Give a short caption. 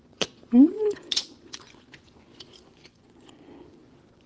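Close-miked eating of boiled shellfish: sharp clicks and crackles of mussel and clam shells being handled and pried apart.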